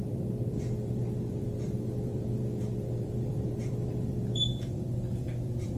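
Low steady electrical hum, with a fainter higher tone in it that drops away about four and a half seconds in.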